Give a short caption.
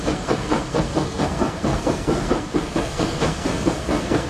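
Steam locomotive hauling its train, the exhaust chuffing in a fast, even rhythm over a steady steam hiss, heard from a carriage.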